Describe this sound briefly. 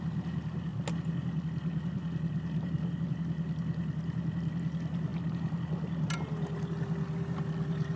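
Brand-new Mercury Pro XS outboard motor, just started for its break-in, idling with a steady low engine note; the owner calls it a little quieter.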